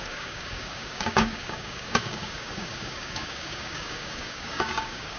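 A few short, light knocks and clicks, the loudest about one and a half seconds in and others near two seconds and five seconds, over a steady hiss.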